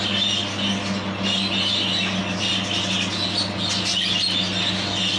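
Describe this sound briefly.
Budgerigars chattering and warbling continuously.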